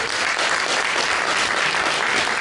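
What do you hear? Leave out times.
Audience applauding.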